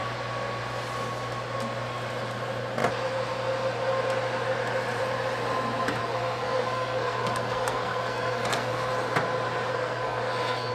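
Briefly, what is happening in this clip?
Convection oven's fan running with a steady whir and hum, with a few sharp clicks of metal baking trays being handled.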